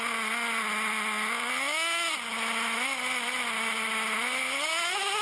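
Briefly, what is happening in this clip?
Traxxas Revo nitro RC truck's small two-stroke glow engine, heard up close from a camera mounted on its chassis, revving up and dropping back again and again between short stretches of steady idle.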